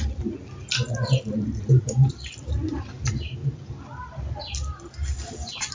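Close-miked eating sounds: wet chewing and lip-smacking clicks, with the squelch of a hand mixing rice and curry.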